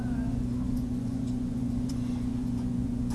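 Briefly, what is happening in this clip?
Steady low electrical hum with a few faint scattered clicks, typical of a computer mouse being clicked while a selection is drawn.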